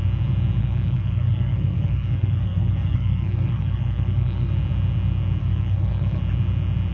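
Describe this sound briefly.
Steady low rumble on an outdoor microphone, with faint, short high-pitched calls now and then from black oystercatchers.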